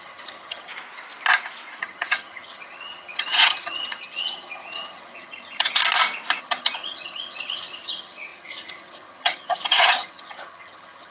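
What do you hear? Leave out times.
Steel bolts clinking against each other and against the metal balance shaft housing of a Toyota 2AZ-FE engine as they are set into their holes by hand: sharp metallic clinks and taps at irregular intervals, a dozen or so, with quiet gaps between.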